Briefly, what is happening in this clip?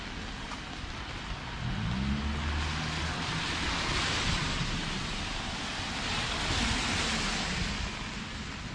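Steady rain on a city street, with vehicles passing on the wet road.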